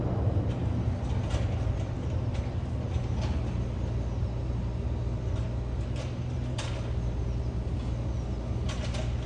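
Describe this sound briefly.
Low, steady jet-engine rumble of an Airbus A380 overhead, slowly fading as it moves away. Scattered light clicks sound over it.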